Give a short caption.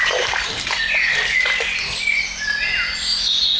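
Several small birds singing and chirping.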